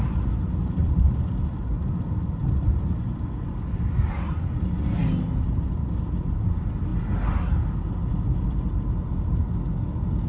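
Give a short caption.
Car driving along a two-lane road, heard from inside the cabin: a steady low rumble of engine and tyres on the road, with several short whooshes as oncoming cars pass.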